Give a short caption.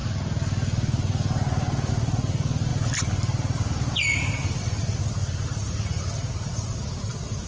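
Outdoor ambience: a steady low rumble of distant road traffic that swells and fades, with two sharp downward-sweeping bird calls early on and scattered light clicks.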